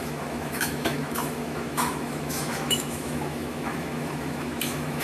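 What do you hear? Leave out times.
Metal fork and knife clicking and scraping against a dinner plate in scattered light taps, over a steady low hum.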